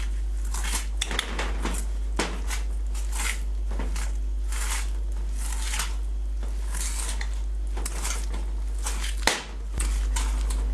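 Wire balloon whisk scraping and clinking against a stainless steel bowl, stirring a thick almond cream of almond powder, butter, sugar and yogurt in irregular strokes about once or twice a second. A steady low hum runs underneath.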